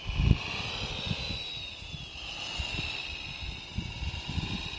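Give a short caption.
Whine of a 1/14-scale RC wheel loader's electric drive and gearing as it drives over gravel, its pitch rising and falling as the speed changes.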